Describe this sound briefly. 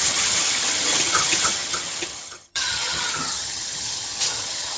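Sliced onions sizzling as they fry in hot oil in a steel pot, stirred with a wooden spoon.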